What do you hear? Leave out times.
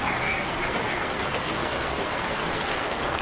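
Steady rushing of fast mountain water, with a few faint short bird chirps now and then.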